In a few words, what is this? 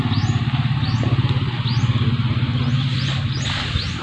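bird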